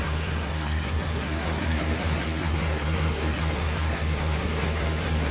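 Passenger ferry's engine running with a steady low drone, mixed with the rushing of water churned up in the propeller wake.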